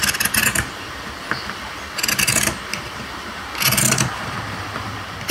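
Pinking shears cutting through cross-stitch fabric: faint bursts of snips, three of them about a second and a half apart and a fourth starting near the end.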